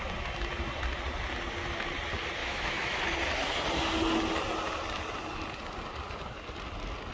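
Road traffic noise heard while riding along a city road: a steady low rumble with hiss, swelling to its loudest about three and a half to four and a half seconds in as a vehicle goes by, then easing off.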